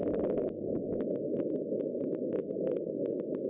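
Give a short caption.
Shortwave radio receiver noise through a narrow filter: a dense hiss with frequent sharp static crackles and no clear signal.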